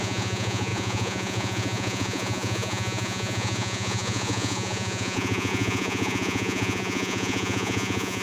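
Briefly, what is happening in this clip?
Large sawmill band saw running steadily and cutting a sonokeling (Indian rosewood) log.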